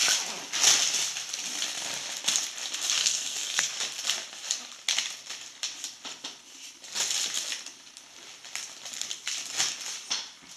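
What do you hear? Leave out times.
Thin bakery bag crinkling and rustling in irregular bursts as a baby grabs and scrunches it, with quieter pauses between handfuls.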